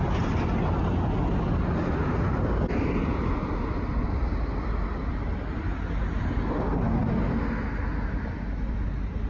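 Road traffic on a city street: a steady rush of passing cars, swelling as a vehicle goes by about seven seconds in.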